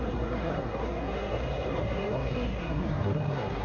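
Indistinct voices murmuring over a steady low rumble and hiss.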